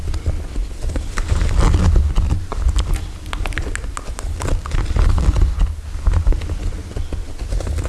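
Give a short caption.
Irregular close-up taps and clicks over a steady low rumble.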